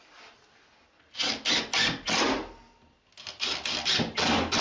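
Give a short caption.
Cordless drill/driver driving screws through a metal shelf bracket into an OSB wall, in a series of short bursts.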